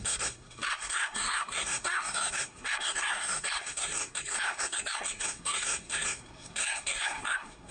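Yorkshire terrier yapping and yipping in quick, high, excited barks, many in rapid succession, at a rubber toy held just out of reach.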